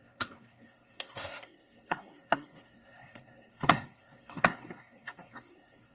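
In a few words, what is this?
screwdriver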